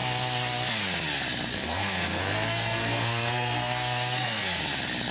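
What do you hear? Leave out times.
Chainsaw cutting into a log.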